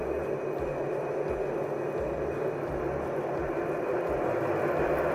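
Vertical milling machine spindle running with a fly cutter fitted, being brought up in speed on its motor speed controller: a steady whir with a faint high whine, slowly getting louder.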